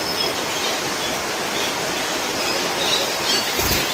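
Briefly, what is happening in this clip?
Woodland ambience.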